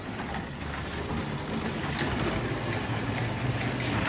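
Chariot iScrub 20 stand-on floor scrubber running as it drives and scrubs across a wet concrete floor: a steady low machine hum with a few faint clicks.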